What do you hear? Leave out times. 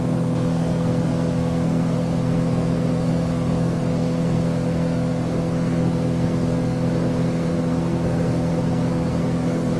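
Small high-wing private plane's piston engine and propeller in level flight, heard inside the cabin: a loud, steady drone that holds one pitch throughout.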